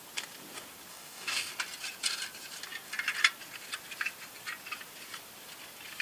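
Irregular small clinks and taps of camp cookware being handled and set on a small stove, a quick scatter of sharp clicks that is busiest in the middle.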